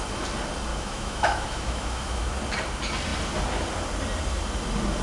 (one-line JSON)
{"title": "from/behind window, Mladinska, Maribor, Slovenia - pigeon, construction workers, auto and radio, me", "date": "2013-09-27 07:47:00", "description": "morning times, late september 2013", "latitude": "46.56", "longitude": "15.65", "altitude": "285", "timezone": "Europe/Ljubljana"}